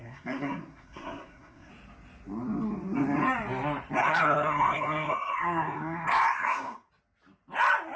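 Two dachshunds play-fighting, growling and grumbling at each other: short growls at first, then a long wavering growl-whine through the middle, and a couple of sharp yips near the end.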